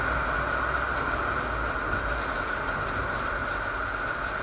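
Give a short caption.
Steady, muffled road and engine noise of a car driving, picked up through a sealed waterproof action-camera case mounted on the front bumper.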